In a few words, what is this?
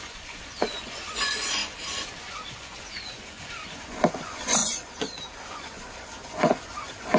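knocks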